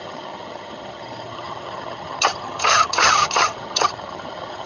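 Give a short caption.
Camera handling noise.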